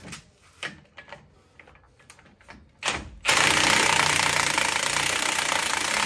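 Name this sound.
impact wrench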